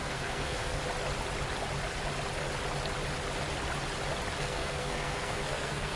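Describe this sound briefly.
Steady recorded rain, an even unbroken hiss of falling rain. Low steady tones run underneath it, and a slightly higher tone comes and goes.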